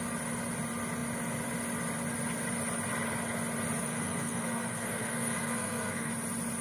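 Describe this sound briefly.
JCB backhoe loaders' diesel engines running steadily with a constant hum, with a couple of short knocks along the way.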